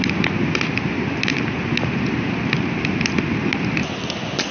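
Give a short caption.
Campfire crackling.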